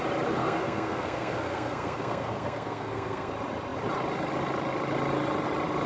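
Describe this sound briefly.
Motorcycle engine running steadily while riding, its pitch drifting up and down with speed.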